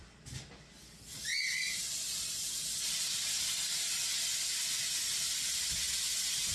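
Raw ground beef dropped into a hot, oiled frying pan to brown: a sudden hiss about one and a half seconds in, settling into a steady sizzle that grows a little louder a second later.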